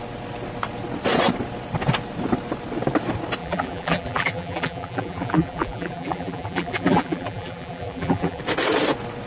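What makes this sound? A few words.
cordless screwdriver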